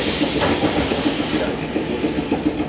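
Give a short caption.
Fukui Railway train standing still, heard from inside the car: a steady low drone with a fast pulse from its onboard equipment.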